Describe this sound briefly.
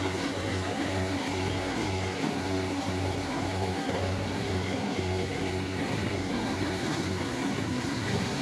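Rice combine harvester running close by while it cuts and threshes standing rice.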